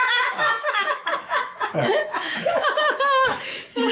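A woman laughing in repeated bursts.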